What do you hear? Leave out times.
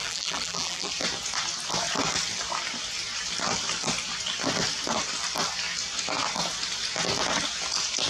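Rain falling on tree leaves: a steady, dense crackle of many small irregular drip clicks.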